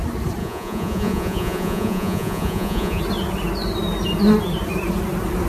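Honeybee swarm buzzing steadily in and on a swarm-catching box, swelling briefly louder about four and a half seconds in.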